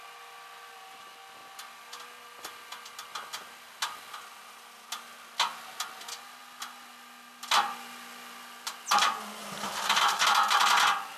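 Tie-down gear being hooked under the front of a pickup on a tow truck's flatbed: scattered metallic clicks and ticks that come more often, then a loud metallic clatter about nine seconds in that lasts about two seconds.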